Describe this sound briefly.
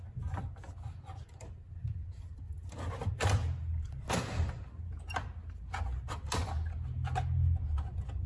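Metal and plastic parts of an HP dc7600 Ultraslim desktop case being handled as the optical drive and its metal cage come out: scattered clicks, knocks and clacks, irregular.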